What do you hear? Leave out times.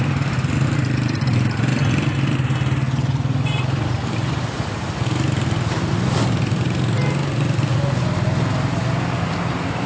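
Small motorcycle engine running steadily while riding through heavy road traffic, with the hum of surrounding traffic.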